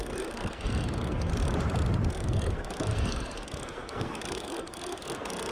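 Line-counter baitcasting reel being cranked to bring a hooked fish to the boat, its gears whirring with faint ticks. Wind rumbles on the microphone, heaviest about a second or two in, over water against the boat.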